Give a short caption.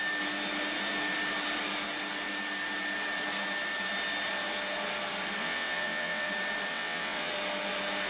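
CNC router spindle milling parallel grooves into an acoustic panel board, with the dust-extraction suction running: a loud, steady whine and rush, with a high tone that comes and goes.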